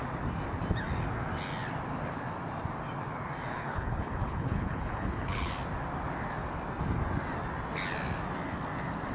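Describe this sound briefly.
Wild birds giving short, harsh calls at irregular intervals, a few falling in pitch, over steady outdoor background noise.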